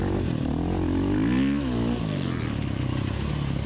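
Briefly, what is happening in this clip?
Enduro dirt bike engine riding hard, its pitch rising and falling over and over as the rider opens the throttle, shifts and backs off.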